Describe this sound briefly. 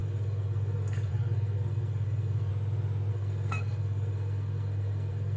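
A steady low hum.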